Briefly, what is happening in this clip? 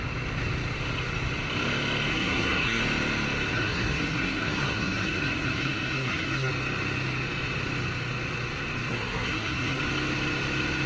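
Polaris ATV engine running steadily while the quad is ridden along a dirt track. Its pitch shifts slightly now and then as the throttle changes.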